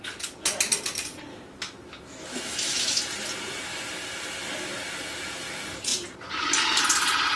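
A few plastic clicks as a water flosser's reservoir is handled, then tap water running for a few seconds. About six and a half seconds in, the water flosser's pump motor starts with a louder steady hum and jet.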